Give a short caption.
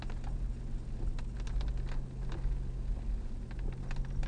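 Car driving slowly over a rough, wet dirt track, heard from inside the cabin: a deep rumble with a constant patter of small clicks and rattles.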